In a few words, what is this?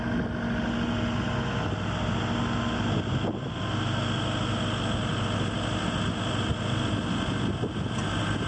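tractor engine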